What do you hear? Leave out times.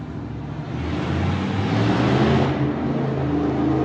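A motor vehicle going by.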